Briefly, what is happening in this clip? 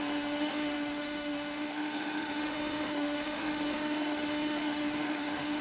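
Commercial countertop blender running steadily with a motor whine as it blends mixed fresh fruit into juice.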